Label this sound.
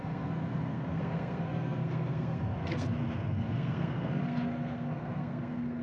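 machinery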